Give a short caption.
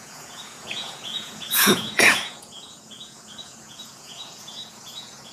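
Steady high insect buzzing.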